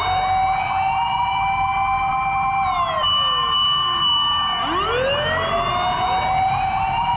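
Several emergency sirens wailing together, slightly out of step. Each tone climbs slowly, holds high for a few seconds and then drops, with a new rise about halfway through.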